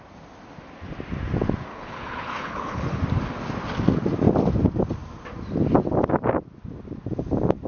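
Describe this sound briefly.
Wind buffeting the microphone in uneven gusts.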